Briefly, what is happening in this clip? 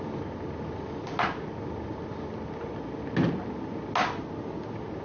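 Plastic screen bezel of a Dell Studio XPS 1645 laptop, held on with double-sided tape, snapping free in four sharp snaps as it is pried off by hand.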